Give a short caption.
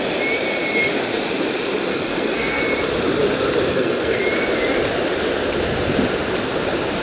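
Shallow, fast mountain creek rushing over rocks: a steady rushing of water.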